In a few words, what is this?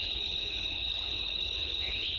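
insects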